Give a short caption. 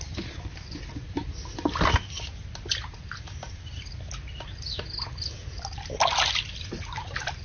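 Hands groping through shallow muddy water and soft mud: scattered small wet squelches and drips, with a few louder sloshes spread through.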